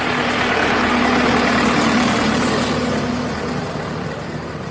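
A heavy truck drives past close by, its engine growing louder to a peak about one and a half seconds in and then fading away.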